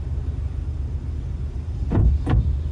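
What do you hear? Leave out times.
Steady low hum of an idling car heard from inside the cabin.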